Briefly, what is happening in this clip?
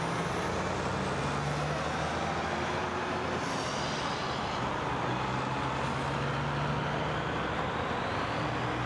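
Diesel semi-truck tractors hauling shipping containers drive past one after another, their engines running loudly and changing pitch as each one pulls through the turn.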